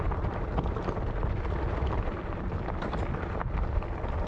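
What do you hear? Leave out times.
Fat 4-inch ebike tires rolling over loose gravel, a dense crunch of small stones clicking, over a low rumble of wind on the microphone.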